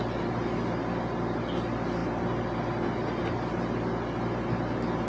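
A steady low mechanical hum, as of a running motor or engine, holding several steady low tones, with a faint tick near the end.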